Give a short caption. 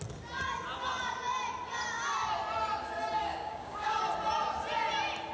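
Indoor futsal being played on a hard sports-hall court, with the ball being kicked and bouncing on the floor, shoes squeaking, and children's voices calling out, all echoing in the hall.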